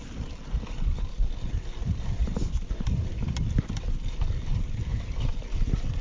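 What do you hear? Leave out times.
Mountain bike ridden over a rough forest trail: wind rumbling on the microphone, with frequent knocks and rattles from the bike over the bumps.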